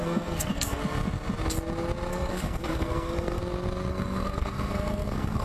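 Benelli 600i's inline-four engine pulling hard under acceleration, its pitch climbing steadily and dropping back twice at upshifts, with heavy wind rush on the microphone at speed.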